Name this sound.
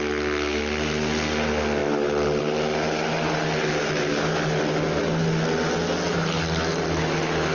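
motorcycle engine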